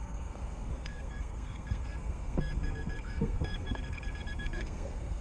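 Metal detector beeping on a target: a series of short high-pitched beeps that come in groups and quicken into rapid pulses near the end.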